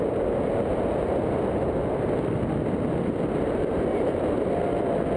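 Wind buffeting an action camera's microphone during a tandem paraglider flight: a loud, steady, low rush of air with no engine behind it.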